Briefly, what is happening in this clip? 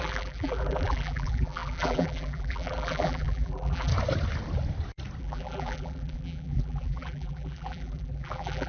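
Splashing footsteps of a person wading barefoot through a shallow, rocky stream, the water sloshing around her legs with each step.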